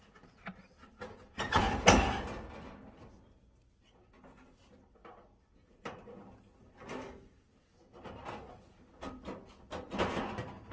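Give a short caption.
Plastic front cover of a Truma 5002 caravan gas heater being worked into place by hand: irregular rubbing, knocks and clacks of plastic against the heater casing.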